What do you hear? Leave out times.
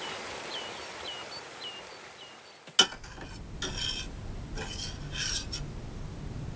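A small bird chirping over and over, short falling notes, while the sound fades out.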